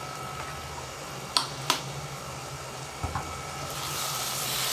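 A steady low hum runs under the window, with two sharp clicks about one and a half seconds in and a single knock near the three-second mark. From about four seconds in, a rising hiss begins as a silicone spatula stirs the sizzling ridge gourd in the non-stick pan.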